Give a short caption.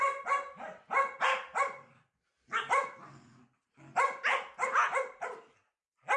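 Corgi barking during a game of fetch, in quick runs of several barks with short pauses between them.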